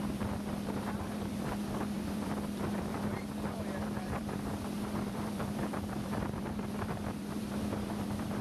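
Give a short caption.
Motorboat engine running steadily at speed, a constant low hum, with wind buffeting the microphone and water rushing past the hull.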